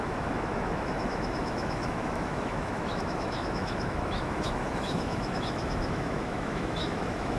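Steady rushing wind on the microphone, with short, rapid high-pitched trills from a calling animal repeating every second or two, and a low bump near the end.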